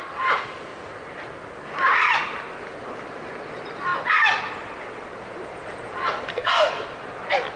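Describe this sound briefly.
Grey heron giving a series of short, croaking calls.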